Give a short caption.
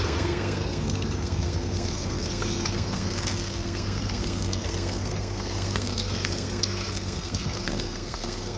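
Sliced onions sizzling in hot oil in an iron kadai.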